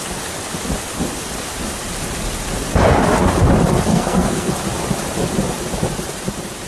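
Steady rain, then a sudden thunderclap about two and a half seconds in that rumbles on and slowly fades away along with the rain.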